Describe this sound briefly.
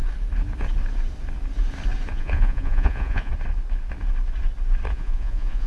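Low engine and drivetrain rumble heard from inside the cab of a 4x4 crawling along a rough dirt trail, with occasional knocks and rattles as it jolts over ruts and bumps.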